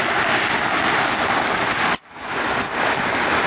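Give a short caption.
Steady rushing jet noise of a Boeing 777 airliner's two engines on final approach to land.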